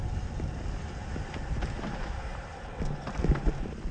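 Hardtail mountain bike rolling down a dirt forest trail, with the irregular knocks and rattles of the bike over roots and bumps, busiest about three seconds in, under wind rumbling on the microphone.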